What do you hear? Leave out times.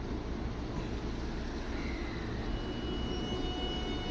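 JR West 207 series electric train at the platform, its equipment giving a steady low hum.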